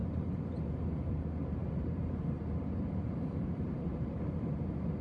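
Steady cabin noise of an airliner in flight: the jet engines and the airflow over the fuselage make an even, low rumble with a hiss above it.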